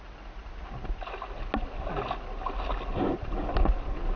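Water splashing and lapping against an RS600FF dinghy's hull, with a low wind rumble on the microphone. Two sharp knocks from the boat being handled sound out, one under two seconds in and one about four seconds in.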